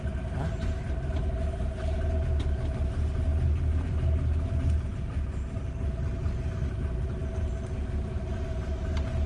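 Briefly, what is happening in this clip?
A small boat's outboard motor running steadily, a low rumble with a constant hum over it.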